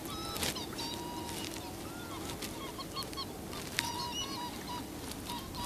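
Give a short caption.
A flock of waterbirds calling: many short, wavering calls overlapping throughout.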